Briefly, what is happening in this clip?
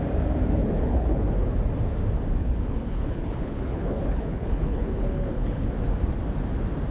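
Riding a road bike through city traffic: steady wind rumble on the handlebar camera's microphone over tyre noise and passing cars.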